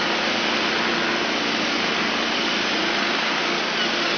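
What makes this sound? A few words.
boat motor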